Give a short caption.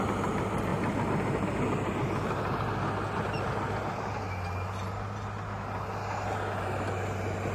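Heavy diesel earthmoving machinery working.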